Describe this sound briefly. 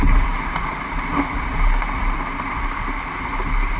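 Old Town Pack Angler canoe hull being dragged over grass and rough ground.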